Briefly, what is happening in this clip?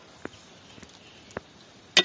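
Knife and fork clinking against a ceramic serving platter in a few sharp clinks.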